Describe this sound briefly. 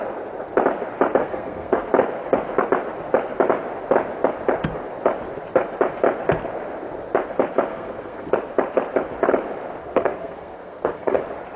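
Fireworks going off: many sharp bangs and pops in quick, irregular clusters over a continuous crackle.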